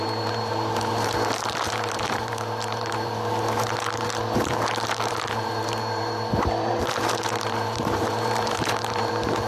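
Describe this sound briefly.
Bissell Helix vacuum running steadily through its hose and wand with a constant motor hum, sucking up paper bits, pom-poms and glitter off a rug.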